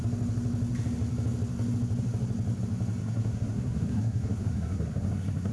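Honda Pop motorcycle's single-cylinder four-stroke engine idling steadily through an aftermarket muffler, freshly started and not yet warm, on a newly fitted Caflex spark plug cable.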